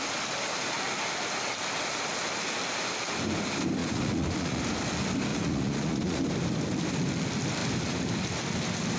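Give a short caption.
Heavy rain pouring down, a steady hiss.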